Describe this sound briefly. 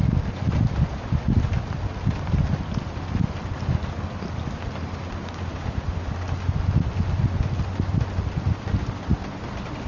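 Irregular low rumbling and bumping of wind buffeting and handling noise on a phone microphone, over a faint steady hiss.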